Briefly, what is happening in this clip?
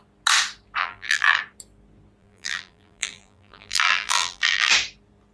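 Plastic case of a power-supply adapter being pried and pulled apart by hand: irregular sharp cracks and clicks as the plastic shell comes away from the metal-shielded board.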